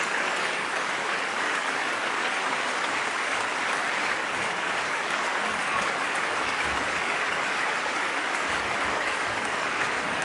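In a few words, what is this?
audience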